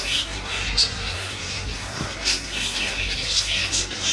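Many small caged birds chirping, their short high calls overlapping, over a steady low hum.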